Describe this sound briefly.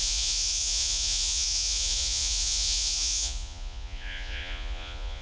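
A loud, steady air hiss from a Class 390 Pendolino electric train standing at the platform.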